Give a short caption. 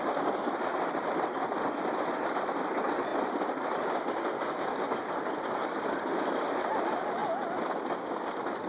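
Flyer Comet wooden roller coaster train rattling and clattering steadily along its wooden track, heard from on board.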